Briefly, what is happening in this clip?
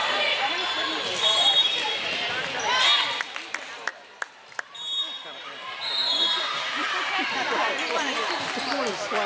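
Indoor volleyball play in a large, echoing gym.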